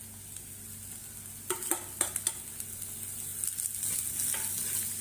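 Chopped carrots and green beans sizzling in hot oil in a kadai as a steel spoon stirs them, scraping the pan. A few sharp knocks come about two seconds in, and the sizzle grows louder toward the end.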